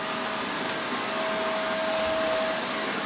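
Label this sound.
background drone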